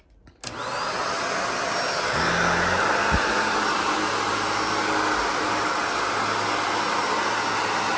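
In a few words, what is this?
vacuum cleaner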